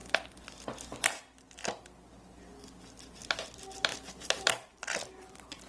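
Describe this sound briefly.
Plastic shrink wrap crinkling and tearing as it is peeled off a DVD case by hand, with scattered clicks and taps from handling the plastic case.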